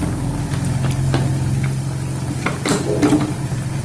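Oil bubbling and sizzling around battered potato-slice pakoras deep-frying in an iron kadai, with a few sharp crackles and pops, the loudest about three seconds in, over a steady low hum.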